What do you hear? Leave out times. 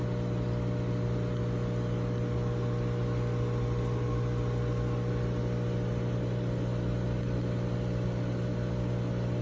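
Aquarium pump running, a low steady hum that does not change.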